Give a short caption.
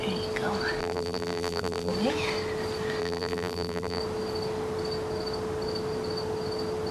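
An insect chirping.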